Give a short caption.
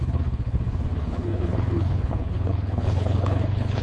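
Honda CB500X parallel-twin engine pulling at low revs while the bike climbs a pile of loose gravel, with stones crunching and clicking under the tyres.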